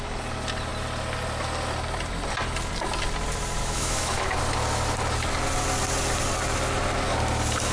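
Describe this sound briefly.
Kobelco mini excavator's diesel engine running under load while the hydraulics work the boom and grapple pulling stumps, with several sharp knocks through it.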